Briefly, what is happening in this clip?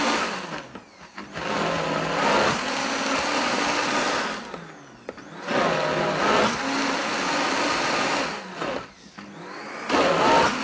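Optimum G2.1 high-speed blender running its preset sauce program on a liquid sauce mix.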